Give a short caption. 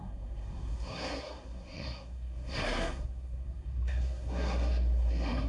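A person breathing hard in rhythm with wooden-sword cuts.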